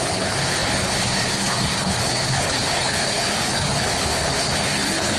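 Steady low hiss of outdoor ambience with nothing standing out.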